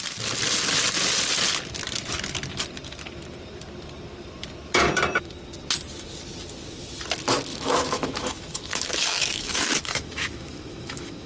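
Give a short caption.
Food-preparation handling noises: scattered clinks and knocks of dishes, utensils and cookware.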